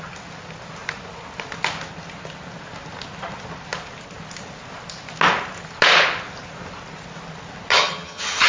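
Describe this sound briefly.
Wood logs burning in an open fireplace: irregular sharp crackles and pops, some in quick pairs, over a faint steady hiss.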